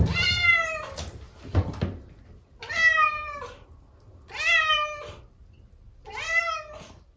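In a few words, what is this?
cat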